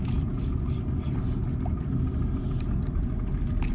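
A fishing boat's engine running steadily as a low rumble, with wind buffeting the microphone and scattered light clicks.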